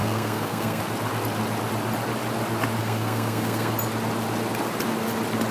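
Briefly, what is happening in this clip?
Shallow creek water running over a rocky bed: a steady rush of water.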